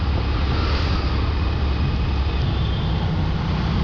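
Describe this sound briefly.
A motorbike running steadily at riding speed, with a constant low drone of engine and road noise.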